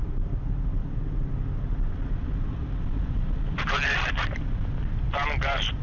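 Steady low rumble of a Soyuz-2.1a rocket's engines heard from afar during ascent, unchanging. A short radio voice callout comes in near the end.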